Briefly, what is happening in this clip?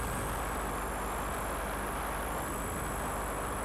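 Paramotor engine and propeller running loud and steady in flight.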